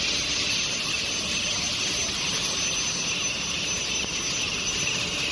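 Steel-bar induction quenching and tempering line running: a steady, loud hiss over a machinery din, with a faint high steady whine.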